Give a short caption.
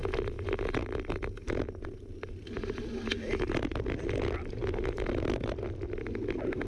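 Mountain bike ridden fast along a dirt singletrack: wind rumble on the bike-mounted microphone, with frequent sharp clicks and rattles from the bike over bumps.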